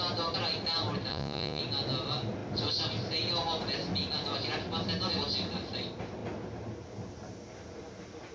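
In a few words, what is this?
train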